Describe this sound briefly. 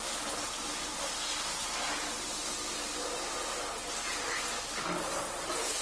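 Salon handheld shower sprayer running steadily, water spraying onto thickly lathered hair and splashing into the shampoo basin as the shampoo is rinsed out. A few small clicks and knocks sound now and then over the water.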